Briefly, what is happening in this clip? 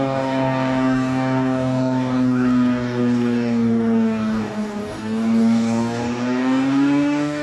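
A car engine held at high revs through a burnout, its rear tyres spinning, the pitch dipping and climbing back several times as the throttle is worked.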